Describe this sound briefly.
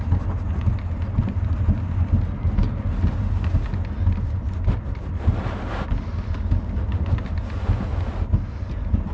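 Carpeted cat exercise wheel turning under a walking cat: a steady low rolling rumble with light knocks and scuffs.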